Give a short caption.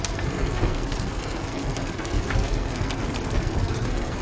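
Heavy rain on a moving car, heard from inside the cabin: a dense patter of drops striking the windshield and body over a steady hiss.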